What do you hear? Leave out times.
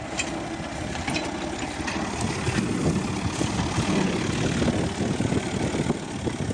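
Fiat 480 tractor's diesel engine running steadily while driving its front-mounted wheat reaper through standing wheat, with a fast, even mechanical clatter from the reaper.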